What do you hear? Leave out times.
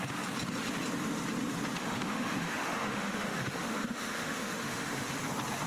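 Miniature steam locomotive running along the track, heard from the car riding right behind it: a steady, dense noise of the engine and the wheels on the rails.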